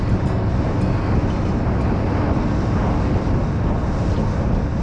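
A center-console fishing boat running at speed under its Mercury 300 V8 outboard: a steady rush of wind on the microphone, water along the hull and the engine's low drone.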